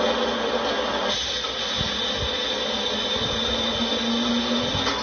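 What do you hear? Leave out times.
Industrial log-processing machinery, a rotating drum and chain conveyor, running with a steady mechanical hiss and hum.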